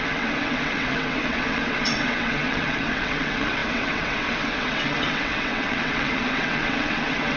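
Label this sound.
machinery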